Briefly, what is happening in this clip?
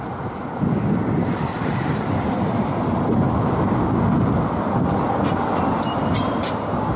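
Street ambience with wind buffeting the microphone, passing car traffic and people's voices. The sound changes abruptly a couple of times.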